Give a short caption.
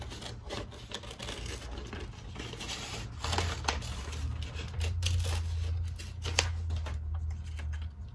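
Hand scissors cutting through paper in an irregular run of snips, with the paper rustling as it is turned and handled.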